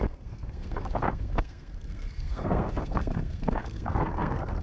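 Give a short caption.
Wind buffeting the microphone of a GoPro carried down a dirt downhill trail, mixed with the rumble of tyres on dirt and an irregular clatter of the Specialized Demo 8 downhill bike over rough ground, in uneven surges.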